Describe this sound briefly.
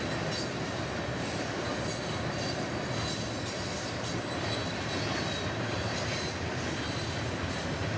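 Freight train's covered hopper cars rolling past: a steady rumble and clatter of steel wheels on the rails, with a faint, steady high wheel squeal over it.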